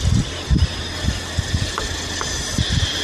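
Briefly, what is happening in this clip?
Bamboo stick jabbing and scraping into soft soil: a few scattered dull thuds.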